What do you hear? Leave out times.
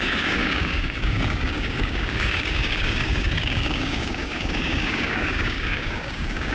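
Mountain bike riding down a frozen trail, heard from a chest-mounted action camera: a steady rush of air on the microphone and the tyres rolling over hard, icy ground, the noise swelling and easing with the terrain.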